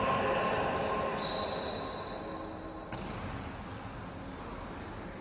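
Echoing sports-hall din of an indoor futsal game, with a few steady squeal-like tones through the first half that stop sharply about two and a half seconds in.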